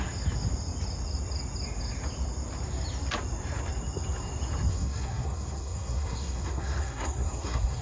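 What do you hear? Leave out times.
A steady, high-pitched chorus of forest insects keeps up throughout, over a low rumble. Scattered clicks and knocks stand out a few times.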